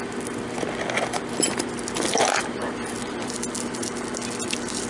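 Costume jewelry being sorted by hand: faint clicks and rustles of beads and metal pieces knocking together, with one louder rattle about two and a half seconds in.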